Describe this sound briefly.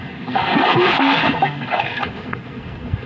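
Thick muddy pond water splashing and sloshing as people wade through it and scoop it with a bucket and basin.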